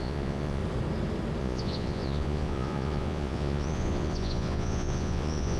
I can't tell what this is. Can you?
Soundscapes > Urban
250629 07h58 Albi Church of St. Salvy - Bells - MKE600
Subject : Recording the Church of St. Salvy with a shotgun mic aiming for the bells. Date YMD : 2025 June 29 Morning 07h58 Location : Church of St. Salvy Albi 81000 Tarn Occitanie France. Sennheiser MKE600 with stock windcover P48, no filter. Weather : Sunny no wind/cloud. Processing : Trimmed in Audacity. Notes : There’s “Pause Guitare” being installed. So you may hear construction work in the background.